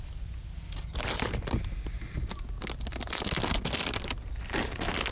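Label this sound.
plastic bag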